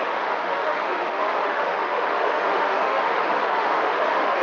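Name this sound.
flowing water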